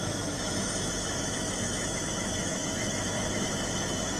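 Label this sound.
car engine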